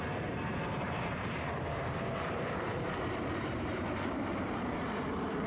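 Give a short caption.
Jet engine noise from a Boeing 737-700's two CFM56-7B turbofans at takeoff power.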